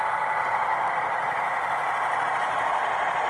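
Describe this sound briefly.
Sound-equipped HO scale model diesel locomotives passing: their small onboard speakers play diesel engine sound, steady and loud, mixed with the running noise of the model wheels on the track.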